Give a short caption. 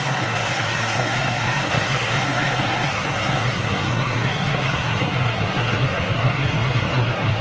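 Embraer 175 regional jet on its take-off roll, its twin GE CF34 turbofans at take-off power: a steady rumble with whining tones that slide down in pitch as it passes.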